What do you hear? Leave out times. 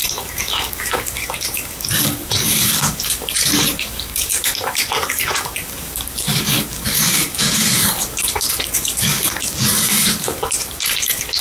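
A cat eating juicy watermelon flesh.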